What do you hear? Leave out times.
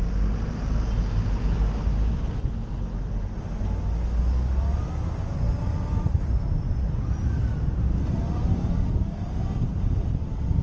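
Motorcycle engine pulling away from a standstill and accelerating.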